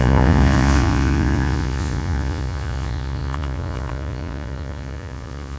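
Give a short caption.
A motor vehicle's engine running as it passes.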